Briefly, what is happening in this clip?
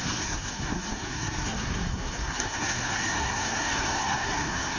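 A rice combine harvester runs steadily under load, cutting and threshing standing rice: a loud, continuous engine-and-machinery din with a deep rumble.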